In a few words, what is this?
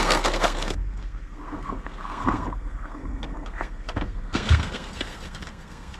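knife chopping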